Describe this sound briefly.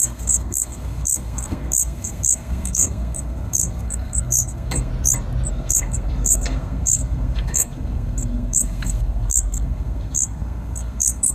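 Nestling songbirds begging in the nest.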